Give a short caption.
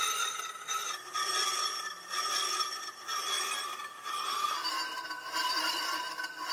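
Lathe tool cutting the inside face of a cast iron truck brake drum.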